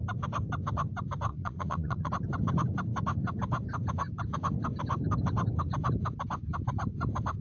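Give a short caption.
Chukar partridge calling.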